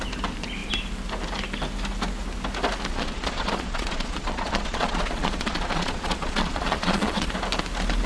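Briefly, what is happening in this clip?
Rain falling on a car's roof and windshield, heard from inside the car: a steady, dense patter of many separate drops.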